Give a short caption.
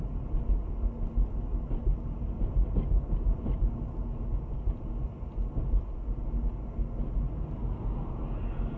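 Road and engine rumble heard inside a moving car's cabin through a dashcam microphone.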